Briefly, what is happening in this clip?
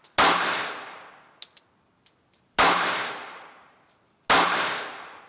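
SCCY CPX-1 9mm pistol firing at a slow, steady pace.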